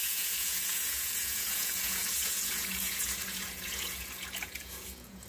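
Bean broth poured in a steady stream from a container into a pot of fried pork cracklings, onion and garlic, splashing as it fills; it starts suddenly, is loudest at first and slowly fades as the pour goes on.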